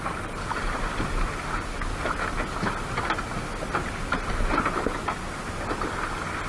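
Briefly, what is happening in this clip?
Wind and water around a small fishing boat at sea.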